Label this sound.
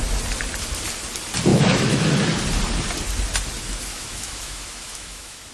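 thunderstorm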